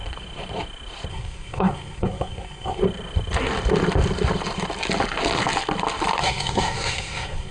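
Clear plastic shrink wrap being slit with a knife and peeled off a software box. A few sharp clicks and taps come first, then dense crinkling of the plastic for about four seconds.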